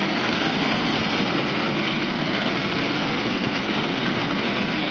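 Waterfall and rapids on a wide river: a steady, loud rush of falling and churning water.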